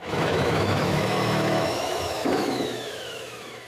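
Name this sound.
power tool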